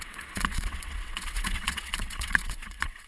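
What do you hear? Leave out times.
Mountain bike riding fast over loose stony singletrack: wind buffeting the GoPro HD Hero's microphone and tyres rumbling on gravel, with frequent sharp knocks and rattles as the bike hits rocks.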